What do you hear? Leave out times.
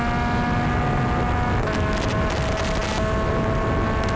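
Motorcycle engine running on the move.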